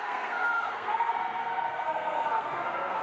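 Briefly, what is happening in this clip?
Basketball game in an echoing sports hall: the ball bouncing as players dribble, with voices calling out across the court. Short squeaks are heard a few times.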